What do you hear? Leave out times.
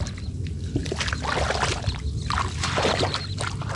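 Water splashing and sloshing in quick, irregular bursts, as from hands or bodies moving through shallow water while catching fish.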